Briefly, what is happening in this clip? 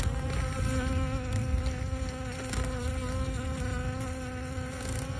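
Insect wings buzzing: honeybees give a steady pitched hum, and a hummingbird moth's wingbeats add an uneven low whir beneath it.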